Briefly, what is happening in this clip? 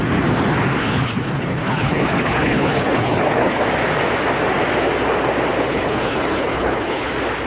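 Aircraft engine noise.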